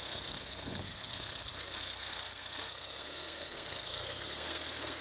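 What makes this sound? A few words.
truck engine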